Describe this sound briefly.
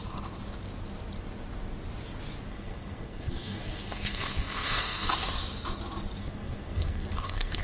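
Water poured from a paper cup into a ceramic-lined pot.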